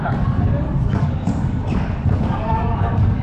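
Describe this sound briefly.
Basketballs bouncing on a hard court in irregular thuds.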